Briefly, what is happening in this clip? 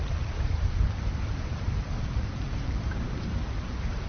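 Steady rain falling, an even hiss.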